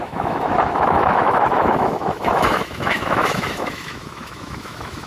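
JCB backhoe loader's diesel engine working as the machine digs, heard under wind buffeting the microphone, with a few short knocks about two and a half seconds in.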